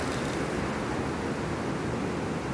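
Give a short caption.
Ocean surf breaking and washing over rocks.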